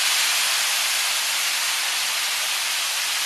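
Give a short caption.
Water rushing down a rocky mountain waterfall, a steady hiss of falling and splashing water.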